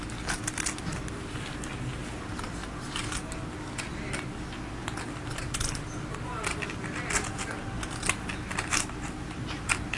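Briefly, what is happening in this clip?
Poker chips clicking and clacking as they are fiddled with at the table: many sharp, irregular clicks throughout.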